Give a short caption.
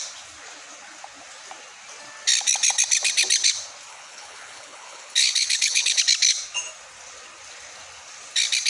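Baby sun conure chick giving rapid, pulsing food-begging calls while being syringe-fed.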